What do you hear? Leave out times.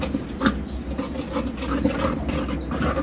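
A metal spoon stirring a watery dill-leaf bhaji in a steel pan, with irregular clinks and scrapes against the pan, over a steady low hum.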